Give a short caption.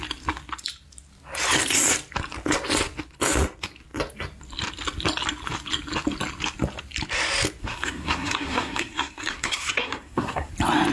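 Close-up mukbang eating sounds from a spicy beef-intestine hot pot with glass noodles: wet chewing, slurping of noodles and broth, and clicks of chopsticks and a wooden spoon.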